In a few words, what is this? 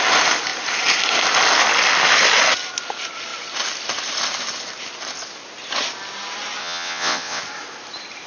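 plastic sheet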